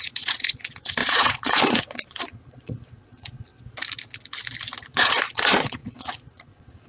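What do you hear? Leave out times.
Foil trading-card pack wrappers crinkling and tearing as the packs are handled and ripped open. The sound comes in several loud, ragged bursts with short quiet gaps between them.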